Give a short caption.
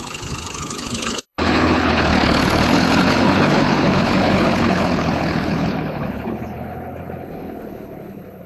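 Farm tractor's diesel engine running under load as it pulls through mud.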